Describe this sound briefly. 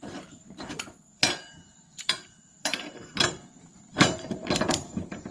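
Hand ratchet wrench clicking in short irregular runs as a socket turns the blade bolt on a riding mower deck, with metal knocks from the blade and tools. The blade is being refitted after sharpening.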